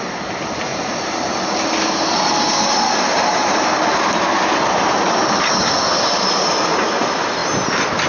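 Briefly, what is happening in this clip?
Blackpool Bombardier Flexity 2 tram passing close by on the street track.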